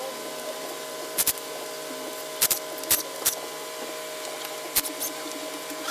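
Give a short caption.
Irregular metallic clicks and clanks of tools and parts being handled on a dismantled engine during teardown, over a steady background hum.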